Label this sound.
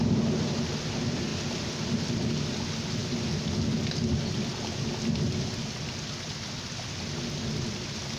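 thunderstorm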